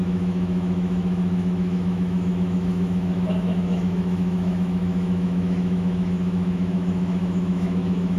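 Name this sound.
hum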